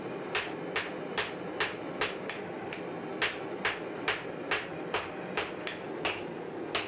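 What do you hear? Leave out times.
Hand hammer striking red-hot san mai steel on an anvil.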